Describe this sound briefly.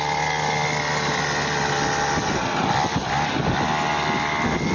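A 49cc mini dirt bike's small petrol engine running as it is ridden.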